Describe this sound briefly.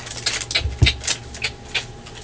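Foil wrapper of a 2016 Bowman Draft jumbo pack crinkling and crackling as it is torn open by hand.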